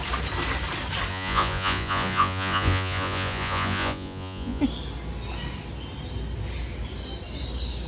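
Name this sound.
animal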